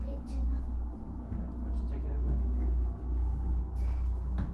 Brussels, Museum of fine arts
Brussels, the elevator at the museum of fine arts.
Bruxelles, l'ascenseur du musée des Beaux-Arts.